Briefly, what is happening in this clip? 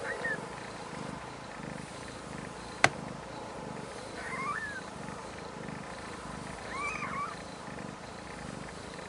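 Snowshoe Siamese cat purring steadily in an even, pulsing rhythm.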